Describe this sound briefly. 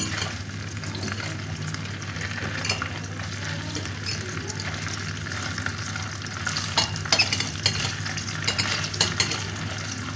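Hot dog sausages frying in a little oil in a stainless steel pan: a steady sizzle and crackle.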